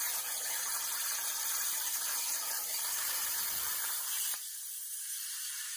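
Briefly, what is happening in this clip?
CNC plasma torch cutting quarter-inch abrasion-resistant steel plate over a water table: a loud, steady hiss of the arc.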